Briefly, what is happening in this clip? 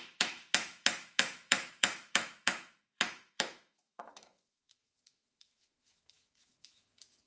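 Hammer tapping a thin wooden peg down into a small block of wood.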